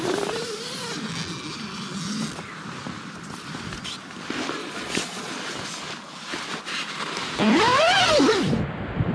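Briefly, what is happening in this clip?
Tent door zipper and nylon rustling as the tent is opened and boots are pulled on, with scattered short clicks and scrapes.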